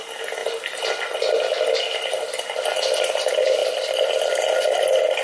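Hot water poured from an electric kettle into a ceramic teapot: a steady stream splashing as the pot fills, thinning to a trickle near the end.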